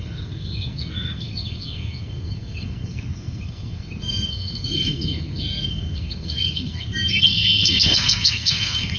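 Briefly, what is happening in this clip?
Wild birds singing in the background: several fast high trills and bursts of chirps.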